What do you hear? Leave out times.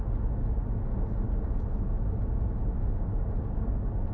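Car driving at road speed: a steady low rumble of tyre, road and engine noise.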